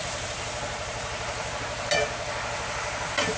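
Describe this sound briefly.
Chopped leafy greens sizzling in a black iron wok over a wood fire, with a steady hiss. A wooden ladle stirring them knocks against the pan several times, each knock ringing briefly.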